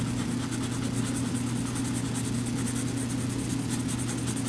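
Black coloured pencil scratching on drawing paper in rapid repeated strokes, colouring in with light pressure, over a steady low hum.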